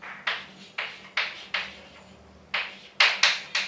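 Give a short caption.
Chalk writing on a chalkboard.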